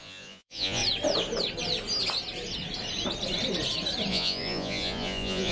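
Many caged canaries chirping and singing together, with rapid overlapping high falling notes. They start after a brief drop-out about half a second in.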